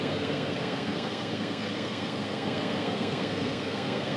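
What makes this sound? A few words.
car engine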